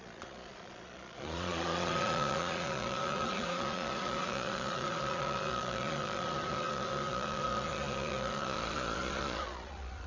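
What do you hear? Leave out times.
Robin NK8052H 80.6cc four-stroke backpack leaf blower idling.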